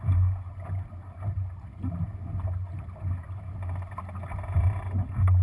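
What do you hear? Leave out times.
Water rushing and slapping along the hull of a Lightning sailing dinghy running under spinnaker, with wind on the microphone making a steady low rumble.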